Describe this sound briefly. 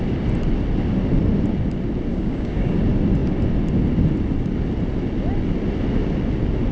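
Wind rushing past a paraglider in flight and buffeting the microphone: a steady, loud, low rumble. Muffled voices come through faintly now and then.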